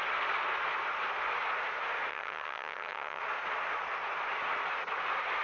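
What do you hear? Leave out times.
Steady rushing noise of water streaming past a submerged submarine's hull.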